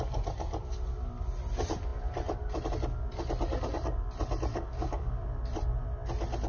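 Small sprayer pump motor running with a steady hum and rapid ticking in uneven pulses while fungicide is sprayed from the wand.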